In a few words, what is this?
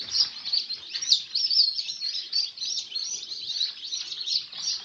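chicks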